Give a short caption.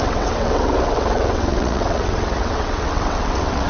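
Helicopter turbine running on the ground as the main rotor spins up: a steady low rumble.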